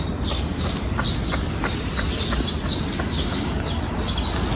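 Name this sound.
bird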